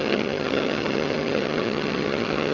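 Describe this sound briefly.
BMW G650GS motorcycle's single-cylinder engine running steadily while riding along a city street, over a constant haze of road and wind noise.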